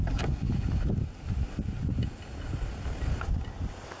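Wind buffeting the microphone: an irregular low rumble that comes in gusts, with a couple of faint short clicks.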